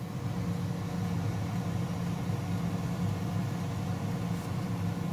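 A steady low mechanical hum, like a motor or fan running, setting in at the start and holding even throughout.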